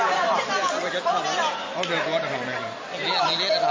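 Crowd of spectators chattering, many voices overlapping, with one man's voice rising above the chatter near the end.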